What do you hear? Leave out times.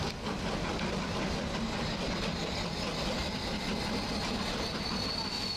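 Metropolitan Railway E class steam tank locomotive No. 1 pulling away, its exhaust beats growing fainter as it draws off.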